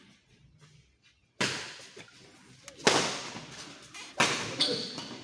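A badminton rally: sharp cracks of rackets striking a shuttlecock, about five hits beginning nearly one and a half seconds in and coming roughly every second and a half, each with a short echo from the hall.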